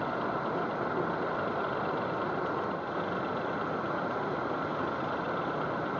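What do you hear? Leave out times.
Steady background hubbub of a busy exhibition hall: an even wash of crowd noise and hall hum, with no single sound standing out.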